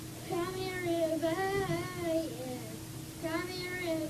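A boy singing softly: one long sung phrase starting about half a second in, then a shorter one near the end.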